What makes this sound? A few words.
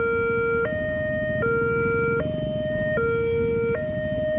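level crossing alarm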